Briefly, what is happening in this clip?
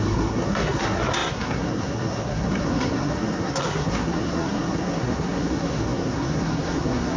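JCB backhoe loader's diesel engine running steadily while the backhoe works. Scattered sharp knocks come from the bucket working among the rocks.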